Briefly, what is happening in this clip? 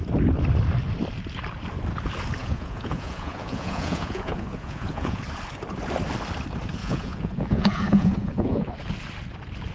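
Wind buffeting the microphone in low gusts, over repeated light splashes of double-bladed paddle strokes in the water beside a sit-on-top kayak.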